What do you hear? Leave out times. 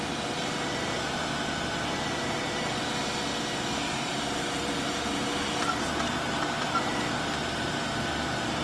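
Bobcat 323J compact excavator's Kubota D722 three-cylinder diesel engine running steadily, with a few brief knocks from the machine.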